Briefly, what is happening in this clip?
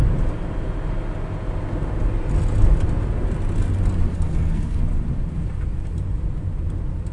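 Toyota Noah 70-series minivan's engine and road rumble heard from inside the cabin while descending a mountain road.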